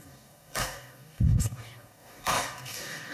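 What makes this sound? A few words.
microphone handling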